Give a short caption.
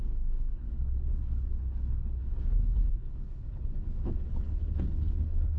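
Steady low rumble of road noise heard from inside a moving car's cabin, with tyres running on a wet road, and a few faint ticks scattered through it.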